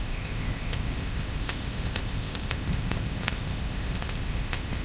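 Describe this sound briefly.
Wood campfire crackling: sharp, irregular pops over a low steady rumble.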